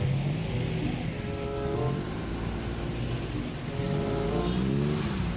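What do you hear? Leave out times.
Street traffic and running vehicle engines, heard from inside a car's cabin, with a steady low rumble. Several pitched sounds come and go over it, some held level and some bending up and down in pitch.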